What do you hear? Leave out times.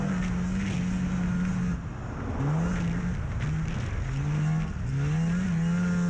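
Youth racing snowmobile's engine running hard at high revs.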